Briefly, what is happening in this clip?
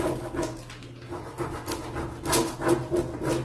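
Fingers rubbing and pressing over the clear plastic carrier sheet of an Iron Orchid Designs transfer, crinkling and rustling in a string of short irregular strokes. The crinkle is the sign of the sheet coming loose and lifting from the design.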